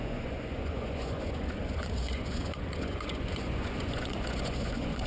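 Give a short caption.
Wind buffeting a bicycle-mounted GoPro during the ride, over a steady low rumble of tyres on pavement. The bike and camera rattle.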